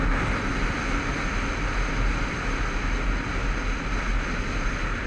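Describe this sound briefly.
Steady rush of wind over a motorcycle-mounted camera at cruising speed, with the bike's engine running underneath.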